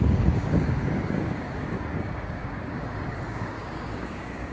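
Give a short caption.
Wind buffeting the microphone outdoors.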